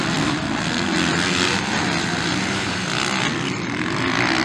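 Motocross dirt bike engines running hard on the track, their buzzy note rising and falling as the riders work the throttle.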